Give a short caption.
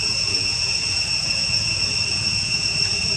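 Steady high-pitched drone of insects, holding two unbroken tones without a pause, over a steady low rumble.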